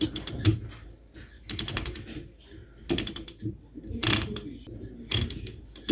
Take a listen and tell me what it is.
Sound effects > Objects / House appliances
MECHRtch-Samsung Galaxy Smartphone Washing Machine, Ratchet Dial, Turning Nicholas Judy TDC
A washing machine ratchet dial turning.